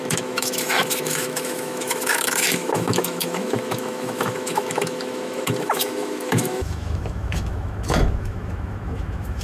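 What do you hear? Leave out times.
Metal tyre levers clinking and scraping against a motorcycle wheel rim and its rim protectors as a tight tyre bead is prised off.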